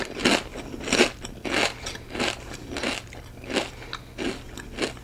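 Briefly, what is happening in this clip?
Potato chips crunched and chewed close to the microphone.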